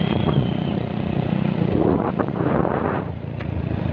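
A motor vehicle's engine running steadily during a ride, with a brief high tone just after the start and a short rush of noise about two seconds in.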